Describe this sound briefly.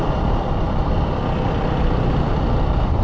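Motorcycle on the move: a steady run of engine and road noise, with wind rushing over the rider's microphone.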